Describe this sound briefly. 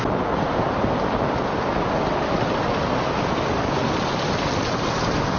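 Torrential rain pouring steadily onto a concrete alley, a dense even hiss of rain on hard surfaces.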